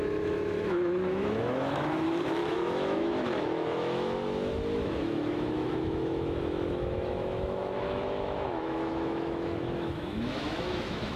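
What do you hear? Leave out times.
Audi RS Q8 twin-turbo V8 and Nissan GT-R Nismo twin-turbo V6 launching side by side in a drag race and accelerating hard through the gears, the engine pitch climbing and dropping back at each upshift.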